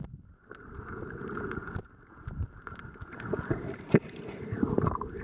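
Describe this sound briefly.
Boat motor running steadily with a held whine, over a rumbling wash and scattered sharp knocks.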